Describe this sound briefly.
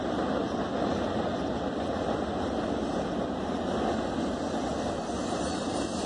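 Norfolk Southern freight train's cars rolling steadily across a long stone arch bridge: a continuous wheel-on-rail rumble that holds level throughout, with no horn.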